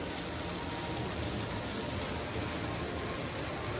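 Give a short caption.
Steady rush and splash of an indoor fountain's water jet falling into its basin, an even, unbroken noise.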